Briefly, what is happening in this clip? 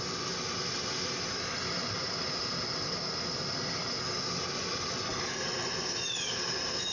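Gas torch flame hissing steadily while heating a joint on a brass saxophone body for soldering.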